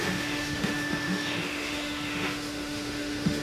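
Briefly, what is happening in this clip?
Vacuum cleaner running with a steady motor hum.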